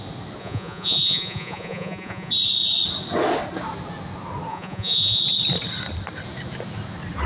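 Paper pages of a thick paperback book being handled and turned, with a rustle a little before the middle and a louder one at the end. A short, high chirping call sounds four times in the background.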